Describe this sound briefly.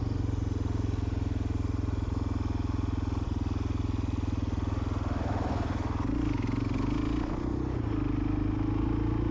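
Dual-sport motorcycle engine heard from the rider's seat, running at low revs.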